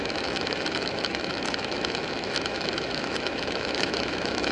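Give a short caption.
Buell 1125R motorcycle riding at speed: steady wind rush over the microphone with the V-twin engine running underneath.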